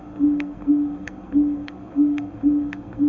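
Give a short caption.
Projector menu navigation sounds while scrolling down a settings list.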